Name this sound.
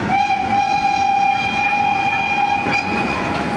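train whistle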